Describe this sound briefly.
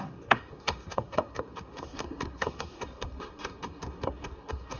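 Chef's knife mincing garlic cloves on a wooden cutting board.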